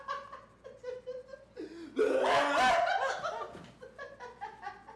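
Several young men laughing, with one much louder burst of laughter about two seconds in that lasts around a second.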